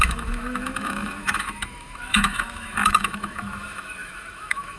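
Formula SAE race car's engine cuts out just after the start. The stopped car then sits fairly quiet, with scattered sharp clicks and knocks over a faint low hum.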